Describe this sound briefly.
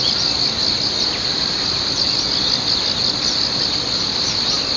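Chorus of crickets and other insects.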